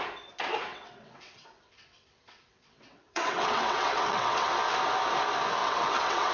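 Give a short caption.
Electric hoist on a gantry crane running in bursts as it lifts a lathe turret out of its crate: a steady motor whir that starts and stops abruptly each time the pendant button is pressed and released.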